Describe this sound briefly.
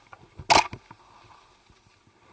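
Skis sliding through soft, chopped-up snow, a swishing hiss that comes and goes with each turn. Several sharp knocks break through it, about five over the run.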